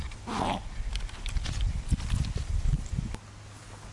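A Yorkshire terrier sniffing and snuffling hard, nose pushed into a crack right next to the microphone: a sharp sniff about half a second in, then irregular low rumbling bumps up close. It stops about three and a half seconds in.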